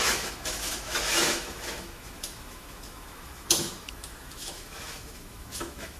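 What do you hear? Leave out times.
Light metal scraping and clicking as a pick tool and fingers work at the snap ring of a steel transmission clutch drum.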